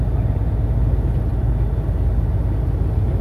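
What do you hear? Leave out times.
A passenger boat's engine running with a steady low drone, under the rushing of its wake along the hull.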